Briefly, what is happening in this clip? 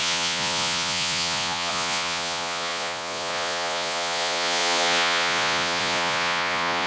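Twin-turboprop ATR airliner landing and rolling out along the runway.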